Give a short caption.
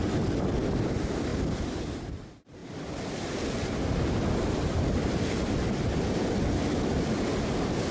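Rough sea surf breaking and foaming against rocks, with wind buffeting the microphone.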